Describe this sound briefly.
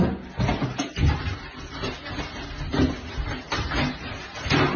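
A door letterbox rattling and clacking, with several knocks against the wooden door, as a cat jumps up and hangs from the flap.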